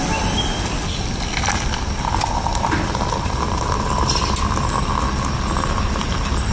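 A pot of water boils on a portable gas camp stove. About two seconds in, the hot water starts pouring from the pot into a ceramic mug, a steady trickling stream that runs until near the end.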